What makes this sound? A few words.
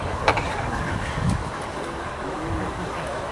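golf putter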